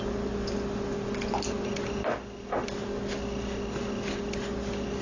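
Spatula stirring melted butter into graham cracker crumbs in a bowl, a soft squishing with a few light clicks and one sharp knock about two seconds in, over a steady low hum.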